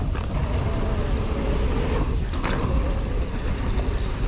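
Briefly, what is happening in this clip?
Wind rushing over the microphone of a handlebar-mounted camera on a moving mountain bike, with tyre noise and scattered clicks and rattles.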